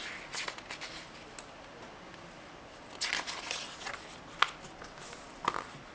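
Pages of a paper book being handled and turned: short bursts of paper rustling, then two sharp paper snaps a second apart near the end as a page flips over.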